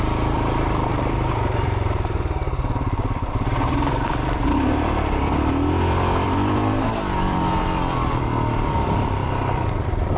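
Royal Enfield Himalayan's single-cylinder engine running as the motorcycle is ridden. The engine note rises and falls with the throttle about halfway through.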